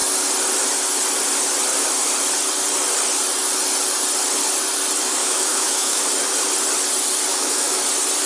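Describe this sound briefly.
1800 W electric pressure washer running, its high-pressure jet spraying water onto concrete to strip green algae. The spray is a steady hiss over a steady motor-and-pump hum.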